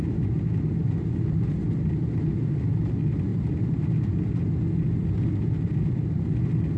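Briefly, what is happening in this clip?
Jet airliner cabin noise during the climb after takeoff: a steady, loud rumble of the engines and rushing air heard inside the cabin, with a faint steady high whine above it.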